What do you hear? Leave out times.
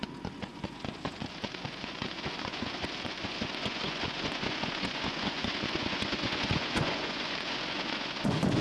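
Fireworks display.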